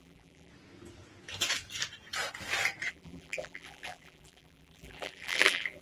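Aluminium foil crinkling and roast chicken meat tearing as hands pull a leg bone out of a whole foil-roasted chicken. The sound comes in faint, irregular bursts, with the loudest one near the end.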